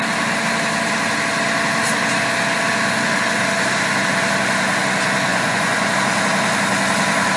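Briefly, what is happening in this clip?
Diesel engine of an Iveco concrete pump truck running steadily at a constant speed.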